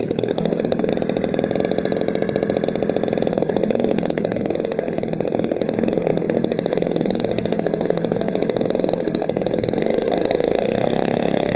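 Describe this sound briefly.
US Engine 42cc single-cylinder two-stroke gas engine on a model airplane, spinning an 18x8-10 propeller on a ground run while its tuning is adjusted.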